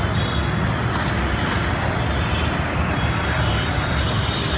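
Steady low rumbling outdoor background noise, with a brief hiss about a second in.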